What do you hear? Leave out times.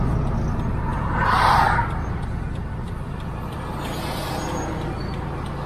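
Dodge Viper GTS V10 engine and tyre rumble heard from inside the cabin, the car gently slowing as the sound fades away.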